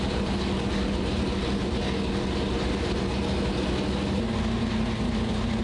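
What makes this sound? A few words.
car engine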